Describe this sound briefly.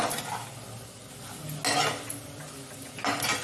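A steel spoon stirring and scraping prawn masala fry around a non-stick frying pan, about seven strokes, two of them ending in a sharp knock on the pan, over a steady sizzle of the frying. It opens with a short loud burst of sizzle as the pan's steel lid comes off.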